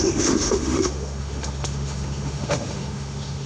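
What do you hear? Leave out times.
Metal ladle clinking and scraping against a large aluminium pot as broth is stirred, with chickens clucking nearby.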